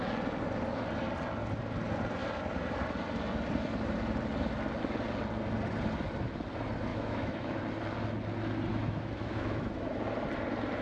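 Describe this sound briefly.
A helicopter's rotor and turbine engine running steadily and loudly as it flies in and settles onto a helipad, with a constant low rotor hum.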